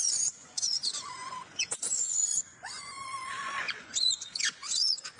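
Infant macaque screaming in distress: a run of shrill, high-pitched wavering screeches broken by short gaps, with a lower, steadier wavering cry about two and a half seconds in. It is a weaning tantrum, the baby crying because its mother is refusing to let it nurse.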